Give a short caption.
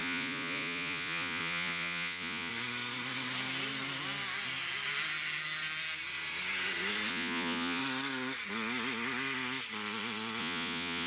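Motocross motorcycle engines revving hard, their pitch rising and falling again and again as the bikes accelerate and shift.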